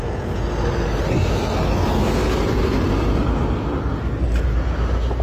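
A vehicle passing by: a rushing noise that swells to a peak about halfway through and then fades, with a low steady rumble coming in near the end.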